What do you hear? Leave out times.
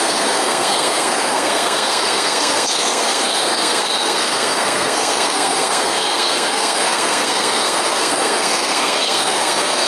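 Outdoor ambience: a steady, even background hiss with a constant high insect drone over it, and scattered short, high bird chirps throughout.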